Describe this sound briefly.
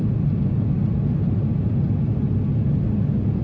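Steady, loud cabin drone of an Airbus A350 in the climb after takeoff: the Rolls-Royce Trent XWB engines and the rushing air heard from inside the cabin, a deep even rumble with no change in pitch.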